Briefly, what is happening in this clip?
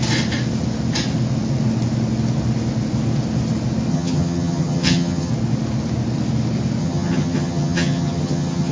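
A fork clicks and scrapes now and then against a plate and crab legs while someone eats. Under it runs a steady electric hum, from the hot plate warming the food.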